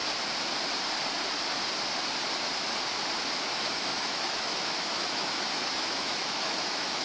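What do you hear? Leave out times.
A flooded river's water rushing, a steady loud hiss with no rhythm.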